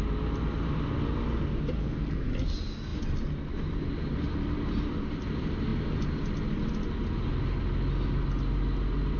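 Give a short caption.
Hino tractor unit's diesel engine and road noise heard inside the cab while driving, a steady low rumble, hauling a container trailer.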